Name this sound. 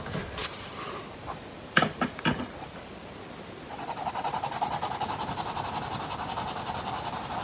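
crayon on paper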